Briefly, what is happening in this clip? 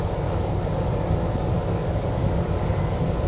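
MÁV M62 diesel locomotive's two-stroke V12 engine idling with a steady drone and a held whine.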